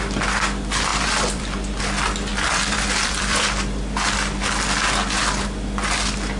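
Aluminium foil crinkling and crackling as hands press and crimp it down over a baking dish, in many short, irregular bursts.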